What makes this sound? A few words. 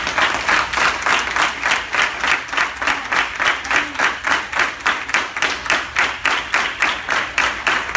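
clapping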